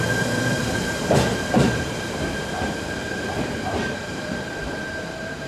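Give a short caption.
Shinano Railway SR1 series electric train pulling out of a station and accelerating away.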